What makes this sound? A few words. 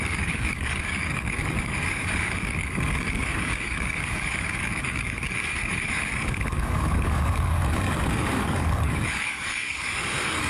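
wind noise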